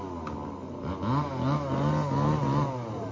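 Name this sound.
chainsaw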